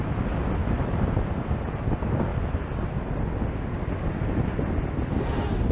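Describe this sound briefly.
Heavy wind noise on the microphone of a camera on a moving motorcycle at road speed: a steady, loud rush over the low rumble of the bike on the road.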